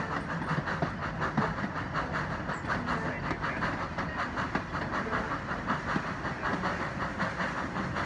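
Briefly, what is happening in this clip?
1901 NA class 2-6-2 tank locomotive No. 6 working along a narrow gauge line: a steady, fast rhythm of exhaust beats with steam hissing, over the clatter of carriage wheels on the rails.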